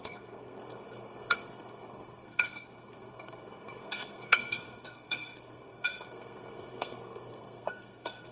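Metal forks clinking against a cooking pot while people eat from it: irregular sharp clinks, about a dozen in all, the loudest just under four and a half seconds in.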